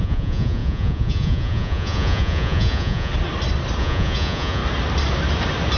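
Diesel locomotive running with a steady low rumble.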